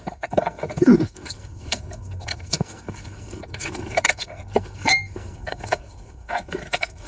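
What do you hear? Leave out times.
Irregular metallic clicks, taps and clinks of hand tools against the rear suspension's integral link and ball joint as the link is levered into place.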